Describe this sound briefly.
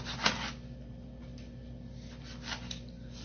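Kitchen knife slicing through a lemon on a plastic cutting board: a handful of scattered cuts and scrapes.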